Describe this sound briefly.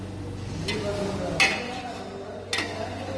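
Chicken frying in oil in a stainless steel pot, stirred with a metal spoon: a sizzle under scraping, with about six sharp clinks of the spoon against the pot.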